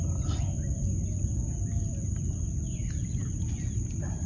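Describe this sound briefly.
Steady high-pitched buzzing of insects, over a low continuous rumble, with a few faint bird calls.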